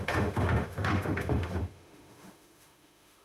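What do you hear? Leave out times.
Steel bench vise being opened and closed by its sliding handle, with metal clatter and knocks and the rubber of a small mower tire bumping the jaws as the wheel is taken out, flipped and clamped again for breaking the bead on its other side.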